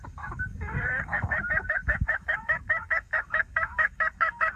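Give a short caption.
White Laced Red Cornish chickens calling.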